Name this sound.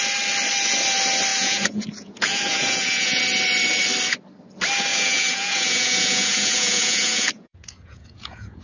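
cordless drill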